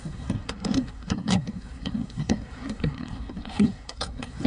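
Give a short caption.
Irregular clicks and knocks of a hand-held nut driver turning and seating a 10 mm bolt.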